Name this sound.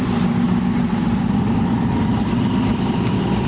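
car engine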